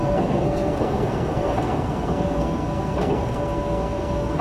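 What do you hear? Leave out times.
Keihan electric train running at speed, heard from inside the carriage: a steady rumble of wheels on rail under a steady whine, with a few faint clicks from the track.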